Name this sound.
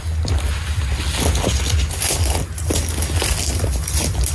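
hammock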